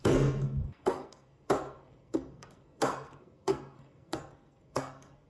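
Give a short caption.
Wet slime being mashed with a pestle in a stone mortar.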